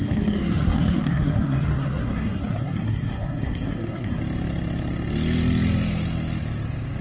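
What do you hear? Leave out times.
ATV engine revving up and running under throttle.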